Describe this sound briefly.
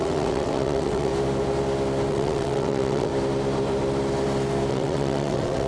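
A Cessna's piston engine and propeller droning, heard from inside the cabin, with the tone shifting several times as the power is changed on the landing approach.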